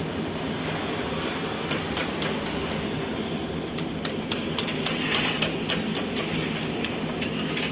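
Steady mechanical rumble of bakery equipment, with quick light slaps and taps as hands pat and dimple flatbread dough on a wooden peel, growing busier from about one and a half seconds in.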